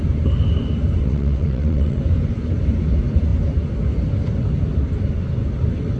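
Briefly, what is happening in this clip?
Steady low rumble of distant engine noise outdoors.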